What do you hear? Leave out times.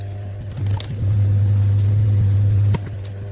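Electric potter's wheel humming steadily as it turns a large clay bowl, the hum dropping and coming back abruptly several times. Many short sharp clicks and taps sound over it.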